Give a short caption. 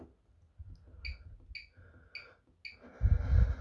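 Bosch Serie 6 washing machine's control panel beeping at each button press.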